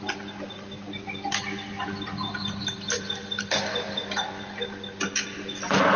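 Scattered light clicks and ticks of stiff insulated copper wires and plastic junction-box fittings being handled on a wooden board, over a faint steady hum. About five and a half seconds in comes one louder knock with a short ring, as a screwdriver is set down on the board.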